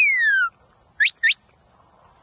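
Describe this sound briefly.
A shepherd whistling commands to a herding dog: first a held steady note.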